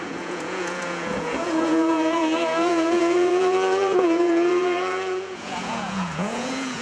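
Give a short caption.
Rally cars' engines revved hard on a hillclimb, one car after another. The pitch climbs and drops back again and again with gear changes and lifts off the throttle.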